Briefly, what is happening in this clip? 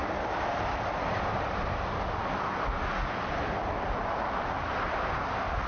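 Steady, loud rushing engine and traffic noise with no clear pitch and no distinct events: the running A400M turboprops and the nearby road traffic blended together.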